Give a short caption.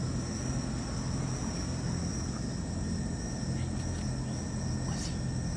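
Steady high-pitched chorus of night insects, over a constant low hum.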